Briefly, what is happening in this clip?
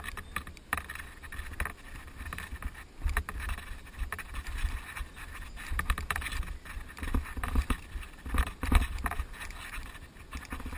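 Mountain bike riding over a bumpy dirt track: tyres on dirt, the bike rattling and knocking over bumps, and wind rumbling on the microphone.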